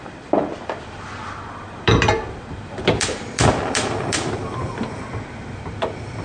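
A knock, then a gas hob's spark igniter clicking about five times in quick succession over a second as the burner under a saucepan is lit.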